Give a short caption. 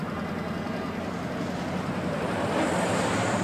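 Road traffic noise.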